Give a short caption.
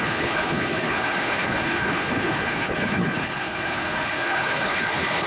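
Quadcopter drone's propellers buzzing in a steady whine made of several tones at once.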